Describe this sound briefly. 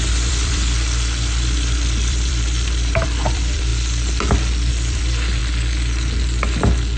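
Garlic and dried chillies sizzling in oil in a clay tagine, a steady frying hiss over a low hum.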